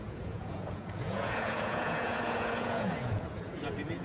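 A small electric motor with an airy hiss runs for about two seconds: its hum rises as it spins up about a second in, holds steady, then falls away as it winds down near the three-second mark. Voices chatter in the background.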